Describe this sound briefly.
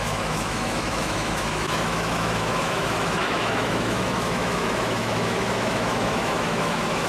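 Steady background noise with a low mechanical hum, like a running engine amid street traffic.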